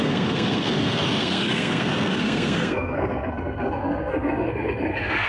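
Wind rushing over the microphone together with engine and road noise from riding a motorcycle along a highway. The sound changes abruptly about two and a half seconds in, and a passing SUV swells briefly near the end.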